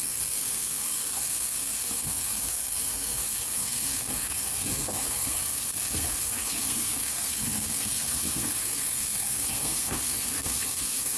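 Kitchen sink tap running steadily, with a few light knocks as a plastic litter box part is wiped with a wet cloth.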